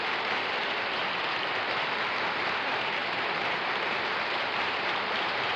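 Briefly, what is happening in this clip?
Studio audience applauding, a steady even clapping that holds the same level.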